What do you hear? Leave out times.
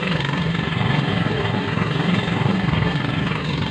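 A small boat engine running steadily.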